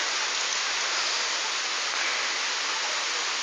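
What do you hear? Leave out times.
Steady rushing of water, an even hiss with no breaks.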